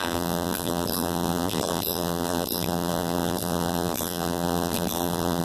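A few faint, sharp clicks and taps of a metal fork against a ceramic plate as noodles are picked up, about half a dozen spread irregularly over several seconds.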